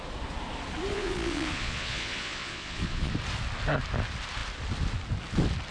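Heavy rain with wind buffeting the camera microphone, a steady hiss over a low rumble. A brief voice-like sound comes about a second in, and a few low thumps follow near the end.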